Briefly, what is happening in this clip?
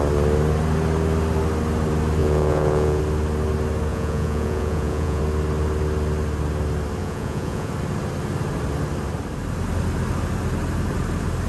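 Cessna 172's piston engine and propeller drone heard from inside the cabin, running steadily in flight.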